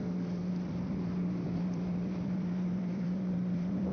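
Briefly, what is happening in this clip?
Jet ski engine running at speed while towing a loaded banana boat.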